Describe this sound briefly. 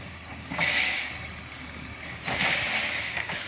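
Automated side-loader garbage truck.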